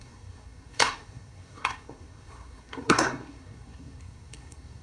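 Small clicks and taps of plastic parts and wires being handled while motor wires are fitted into the terminals of a motor driver board on a toy RC car chassis: about four short clicks, the loudest a little before the end, over a faint low hum.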